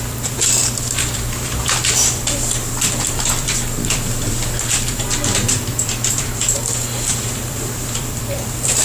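Irregular clicking and tapping of a computer keyboard and mouse, over a steady low hum.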